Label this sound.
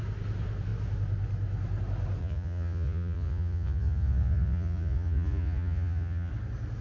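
vehicle engine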